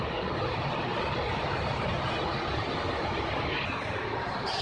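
Steady rumbling roar of an LPG stove burner running under the milk pots, with a brief high hiss near the end.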